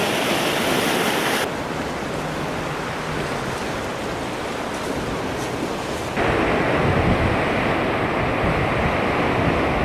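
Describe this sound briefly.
Small waves washing against a rocky, pebbly sea shore, with wind buffeting the microphone. It gets louder and rougher for two stretches that begin and end abruptly.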